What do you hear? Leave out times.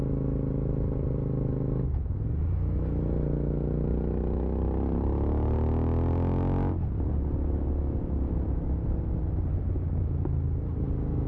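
Royal Enfield Interceptor 650's parallel-twin engine under way, heard from the rider's seat.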